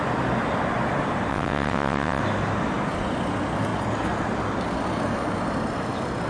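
Steady hum of distant city road traffic, an even rushing noise with no single vehicle standing out.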